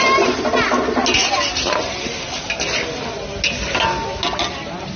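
Chopped onions, tomatoes and green chillies sizzling in hot oil in a large kadai while a perforated metal ladle stirs them, scraping and knocking against the pan several times.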